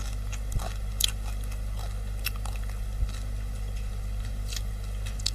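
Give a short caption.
Steady low hum with scattered small clicks and crackles over it.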